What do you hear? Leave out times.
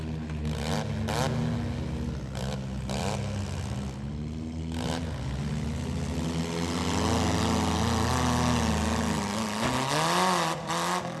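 Several demolition-derby minivan engines revving hard, their pitch rising and falling again and again, with repeated crashes of sheet metal as the vans ram one another.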